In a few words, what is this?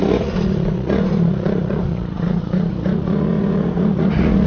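motorcycle engine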